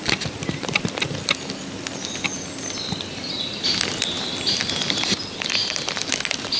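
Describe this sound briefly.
Caterpillar droppings (frass) falling from the canopy and ticking sharply and irregularly onto dry leaf litter, like scattered raindrops, busiest and loudest in the later part. Birds sing in short, high chirping phrases behind it.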